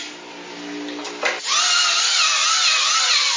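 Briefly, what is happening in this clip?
Electric hand planer whining as it shaves a curved wooden rail, its pitch sagging under load on each pass and recovering.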